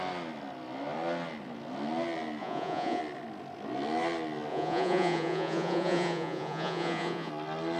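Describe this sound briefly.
A radio-controlled 3D aerobatic airplane's engine and propeller running in the air.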